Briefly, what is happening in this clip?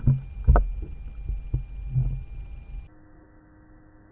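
Scattered knocks and thumps over a low rumble: handling noise picked up by a camera mounted on an air rifle's scope as the rifle is held and moved.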